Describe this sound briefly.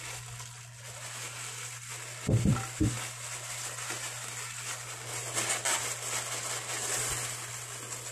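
Clear plastic food-prep glove crinkling and rustling as a hand rubs wet chopped marinade over a raw whole chicken.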